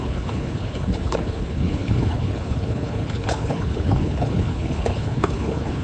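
Steady low rumble of roadside traffic, with a few sharp metal clinks as a steel ladle and a steel cup knock against a large steel pan of juice.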